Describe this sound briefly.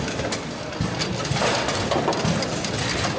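Table football game: irregular sharp clacks of the ball against the figures and the rods knocking, over a steady low din of a busy tournament hall.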